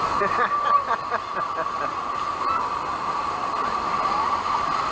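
Wave pool water rushing and sloshing under a crowd of swimmers' voices, busiest in the first second and a half, with a steady high-pitched tone over it.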